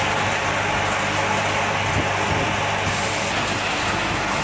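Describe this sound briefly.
Vibratory bowl feeders of an automatic hardware packing machine running, white plastic pipe fittings rattling in the stainless steel bowls as they are shaken along the tracks. The rattle is steady and dense, with a steady low hum beneath it.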